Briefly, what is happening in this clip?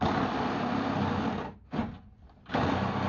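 Cordless reciprocating saw (Milwaukee Hackzall) cutting through the van's sheet-metal body.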